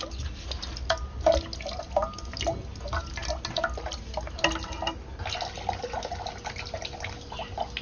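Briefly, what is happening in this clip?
Water trickling and dripping into a metal pot.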